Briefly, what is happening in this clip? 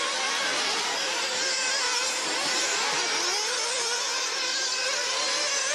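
Several 1/8-scale nitro RC buggy engines running at high revs together, their pitches overlapping and constantly rising and falling as the cars accelerate and back off around the track.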